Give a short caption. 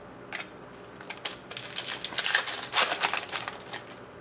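Trading cards being handled and flicked through by hand.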